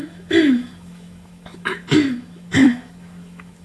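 A woman coughing four times, in two pairs: one pair right at the start and another about two seconds later, with the coughs in each pair about half a second apart.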